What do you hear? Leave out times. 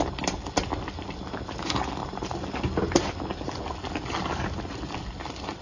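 Pot of nurungji seafood soup bubbling at a steady boil, with many small pops, as the scorched rice softens and swells in the broth.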